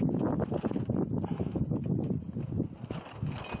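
Tyvek sail of a land yacht flapping and crackling in gusty wind, a quick irregular run of rustles and knocks that eases off near the end.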